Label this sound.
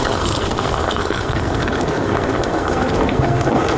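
pouring liquid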